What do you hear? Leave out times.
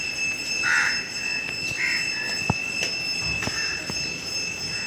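Crows cawing now and then over a steady high-pitched whine, with a few sharp clicks.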